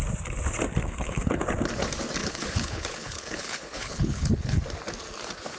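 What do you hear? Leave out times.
Mountain bike riding down a rough trail.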